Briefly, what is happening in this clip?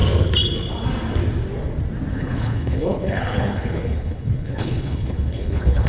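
Badminton rally on an indoor court.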